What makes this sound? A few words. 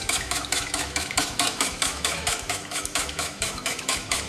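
whisk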